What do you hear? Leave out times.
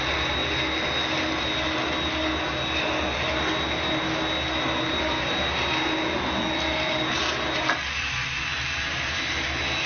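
Electric immersion blender running in a pot of cooked orange lentil soup, pureeing it.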